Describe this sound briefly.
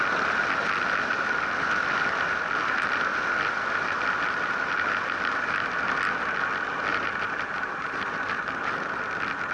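Road bike descending fast on asphalt: a steady rush of wind and tyre noise, broken by irregular sharp clicks and rattles as bumps in the road jolt the bike.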